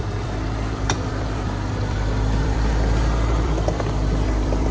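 Jeep Cherokee XJ engine running at crawling speed on a dirt trail, a steady low rumble that grows louder from about halfway through as the Jeep draws close. A single sharp click sounds about a second in.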